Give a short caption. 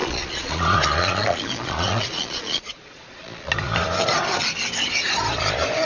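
A steel knife blade being sharpened by hand on a natural whetstone: repeated scraping strokes of steel on stone.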